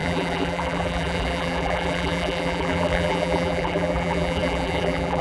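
Empty container flat wagons of a freight train rolling past: a steady, loud rumble of steel wheels on the rails, with a faint high-pitched squeal from the wheels.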